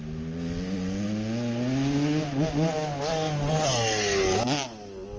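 Two-stroke Kawasaki KDX80 dirt bike accelerating toward a jump, its engine revving steadily higher and louder. About four seconds in, the revs drop suddenly and the engine settles to a lower, quieter note.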